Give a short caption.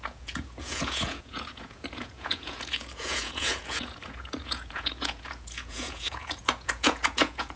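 Close-miked chewing and biting of marinated grilled beef short ribs (LA galbi), meat torn from the bone with the teeth. It comes as a continuous run of irregular short mouth clicks and smacks.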